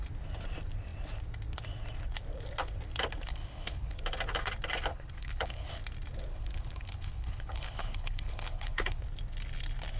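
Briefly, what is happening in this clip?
Small plastic clicks and rattles, scattered and irregular, as the panels of a Wei Jiang M03 Battle Hornet transforming robot toy are pushed and snapped into their tabs by hand, over a low steady hum.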